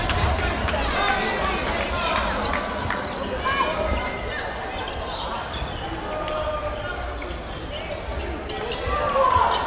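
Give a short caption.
Cloth dodgeballs bouncing and smacking on a wooden sports-hall floor in repeated short knocks, with players' voices calling out around them in the large hall.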